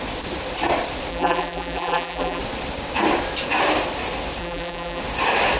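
Six soft, short breaths close to the microphone, as from a person breathing through the nose, spaced unevenly over a faint steady background.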